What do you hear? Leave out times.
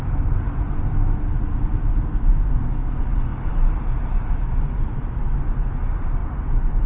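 Steady low rumble of car road and tyre noise while driving at speed in freeway traffic.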